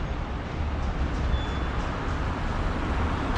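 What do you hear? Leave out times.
Traffic on a busy city trunk road: a steady low rumble of passing vehicles.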